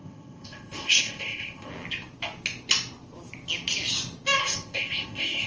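Small green parrot chattering: a quick, irregular run of chirps, squawks and warbles, with a few clearer whistled notes in the second half.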